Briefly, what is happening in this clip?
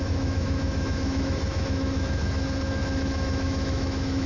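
Amtrak Siemens ALC-42 Charger diesel-electric locomotive idling at a stand.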